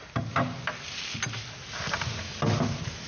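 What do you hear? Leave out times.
A few light knocks.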